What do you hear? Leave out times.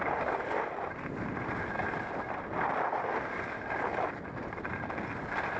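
Skis scraping and carving over packed snow.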